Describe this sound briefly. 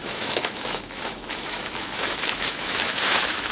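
Plastic wrapping crinkling and rustling as gloved hands unwrap clothing.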